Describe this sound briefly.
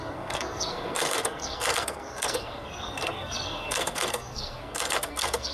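1953 Smith Corona Sterling manual typewriter being typed on: irregular sharp strikes of the typebars on the platen, key after key.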